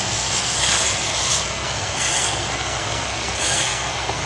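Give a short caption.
Sandpaper on a sanding block being worked by hand back and forth over a wet car fender, in steady repeated strokes.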